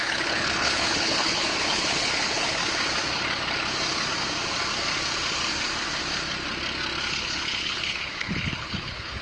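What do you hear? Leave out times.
Diesel locomotive engines working as the train pulls away, led by the rear pusher, T466.0007 'Pielstick', which is nearest. The running sound fades steadily as the train recedes into the distance.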